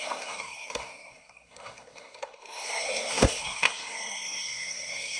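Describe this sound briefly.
Handling noise from a plastic toy microscope as a slide is pushed under its stage clip: two stretches of rustling and scraping.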